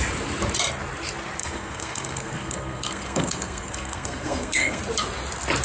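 Light scattered clicks and taps of bamboo skewers and metal tongs being set down on the wire grate of a charcoal kettle grill, with one short high chirp near the end.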